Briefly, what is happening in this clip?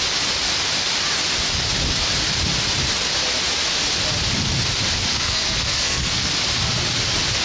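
Steady loud rushing noise.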